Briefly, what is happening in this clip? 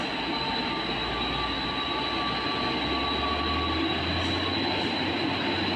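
Heavy trucks' diesel engines running as they take a steep hairpin bend, with a steady high whine over the rumble.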